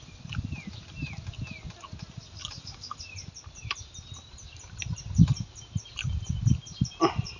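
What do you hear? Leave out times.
Birds chirping in repeated series of short, quick chirps, over close-up sounds of a man chewing food. A few sharp clicks of a metal spoon against a dish come in between.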